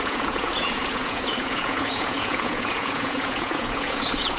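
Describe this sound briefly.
Stream water rushing over rocks, a steady rush with short high chirps scattered through it.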